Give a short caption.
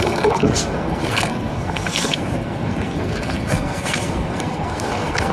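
Steady rush of flowing creek water.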